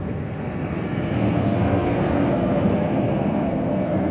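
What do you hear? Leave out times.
Car driving on an unsealed red dirt road, heard from inside the cabin as a steady low rumble of tyres and engine.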